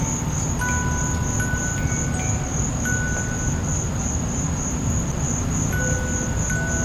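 A steady chorus of insects trilling in a high, pulsing band. Scattered single chime-like notes at different pitches ring over it, each held up to about a second, above a low steady rumble.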